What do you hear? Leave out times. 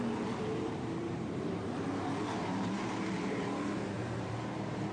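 A pack of BRISCA F1 stock cars' V8 engines racing, the engine notes rising and falling again and again as the cars accelerate out of and lift into the corners and pass by.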